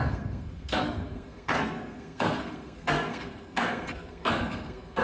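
Footsteps in slide sandals on gritty dirt and concrete at a steady walking pace: about eight scuffing steps, one every three quarters of a second.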